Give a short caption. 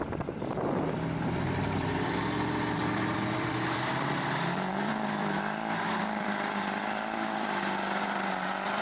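Two pickup trucks chained together in a truck pull, a Chevrolet Silverado Z71 with aftermarket exhaust and a Duramax turbo-diesel, with their engines revving under full load.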